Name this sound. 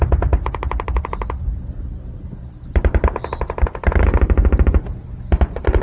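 gunfire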